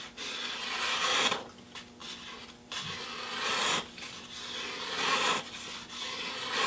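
Freshly sharpened Mora Bushcraft Black carbon-steel knife slicing through a held sheet of paper in several strokes, each a short scraping swell of blade on paper. This is a paper-cutting test of the edge's sharpness.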